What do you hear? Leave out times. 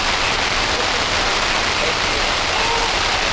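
Light rain falling, a steady even hiss.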